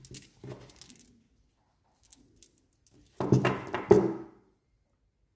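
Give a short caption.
Handling noise on a tabletop: small metal bolts clicking and clinking.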